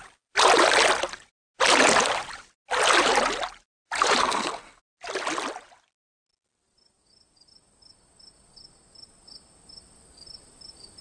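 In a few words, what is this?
cricket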